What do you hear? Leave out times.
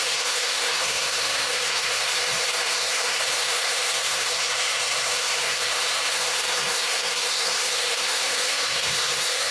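Electric angle grinder with a sanding disc running steadily, sanding a wooden knife handle: a constant motor whine that wavers slightly in pitch, over the hiss of the abrasive on the wood.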